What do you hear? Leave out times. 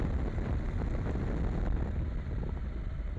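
Riding noise from a camera on a Honda NC700X motorcycle in motion: wind buffeting on the microphone over the 670 cc parallel-twin engine and the tyres on the road.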